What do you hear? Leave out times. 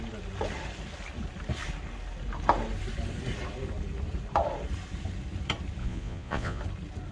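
Buffalo meat and blood sizzling in a metal karahi over a wood fire while a steel ladle stirs it, with scattered scrapes and knocks of the ladle against the pan.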